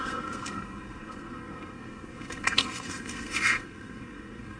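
Soft rustle of a foam sleeve sliding off a clear plastic parts sprue, fading within the first second. Two brief crinkles of plastic packaging follow, a little under a second apart.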